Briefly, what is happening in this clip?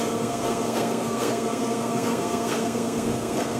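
Surface-mount pick-and-place machine running a dry run: a steady mechanical hum with faint, irregular ticks as its nozzles come down to pick and place components.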